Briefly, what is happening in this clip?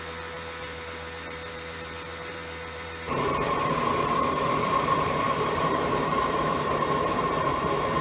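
Pressure washer steam cleaner with a torch-heated mono-tube boiler: a steady hum.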